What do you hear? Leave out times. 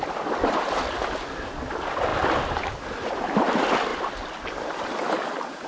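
Wading through shallow bog water and sedge, with water sloshing and splashing in irregular surges at each stride.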